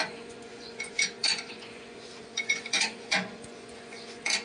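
Metal tools clinking and tapping against steel pipe fittings at the base of a boiler feed pump as a pipe joint is fitted by hand: about half a dozen separate sharp clinks over a steady low hum.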